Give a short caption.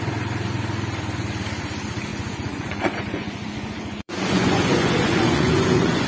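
Motorcycle engine running steadily while riding along a wet road.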